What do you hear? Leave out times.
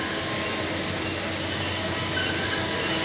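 Haas vertical machining center running a job under flood coolant: a steady wash of coolant spray and machine noise.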